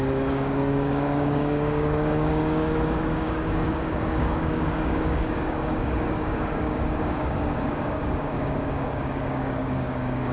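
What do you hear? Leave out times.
Suzuki GSR750's inline-four engine running through a Fuel Diablo slip-on exhaust with the dB-killer fitted, cruising steadily.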